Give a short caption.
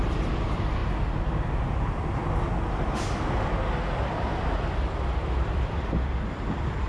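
Semi-truck diesel engine idling at a fuel island: a steady low rumble.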